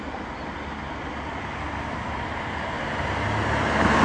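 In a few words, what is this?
motor vehicle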